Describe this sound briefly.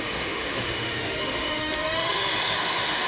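Handheld electric hand mixer running steadily, its beaters whisking eggs in a stainless steel bowl.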